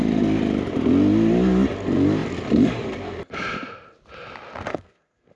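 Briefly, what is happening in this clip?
2023 Beta X-Trainer 300's two-stroke single-cylinder engine revving up and down over and over as the dirt bike is worked through technical ground, with some clatter and scraping.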